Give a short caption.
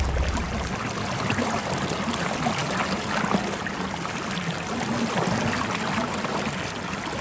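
Wind rushing steadily.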